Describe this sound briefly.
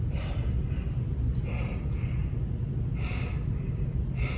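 A man breathing hard and fast, catching his breath after exertion.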